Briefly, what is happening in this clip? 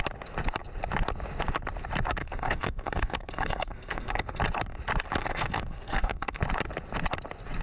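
A horse's hoofbeats on sand at a fast gait, a steady stream of dull thuds, with wind rushing over the chest-mounted camera's microphone.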